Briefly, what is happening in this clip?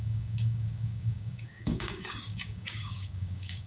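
Small, irregular plastic clicks and taps as the 3D-printed wheels of a mechanical counter are handled, turned and fitted together.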